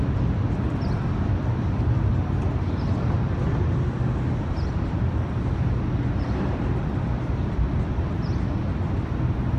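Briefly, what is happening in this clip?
Steady city street noise: a low rumble of traffic with the general din of a busy street.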